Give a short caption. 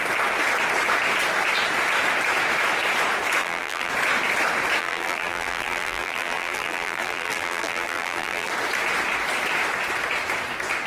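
Audience applause.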